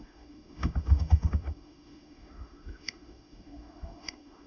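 Computer keyboard typing: a quick run of keystrokes about half a second in, then two single clicks a little later.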